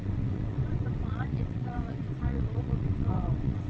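Steady low rumble of a car's engine and tyres heard from inside the cabin while driving, with quiet talking over it.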